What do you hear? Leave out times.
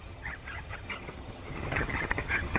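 Great spotted woodpeckers calling in a fight.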